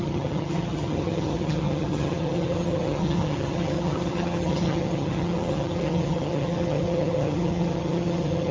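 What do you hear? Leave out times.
Docklands Light Railway train in motion, heard from inside the front car: a continuous rumble of wheels on track under a whine from the traction motors that drifts slowly in pitch, with a few short knocks as the wheels run over rail joints.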